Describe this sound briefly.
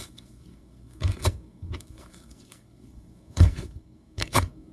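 Pink slime being squished, stretched and pressed by hand on a tabletop: a fast, irregular run of sticky clicks, pops and squelches, with a few louder thuds.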